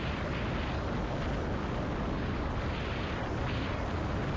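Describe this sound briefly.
Steady wind buffeting on the microphone of a moving motorcycle, with the bike's engine and road noise underneath.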